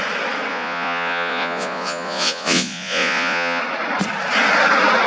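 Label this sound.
gunshot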